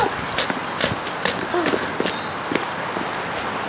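Footsteps on a stone-paved garden path at a steady walking pace, about two sharp steps a second, with short bits of a woman's voice.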